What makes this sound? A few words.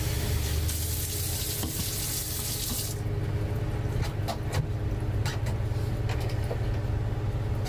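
water tap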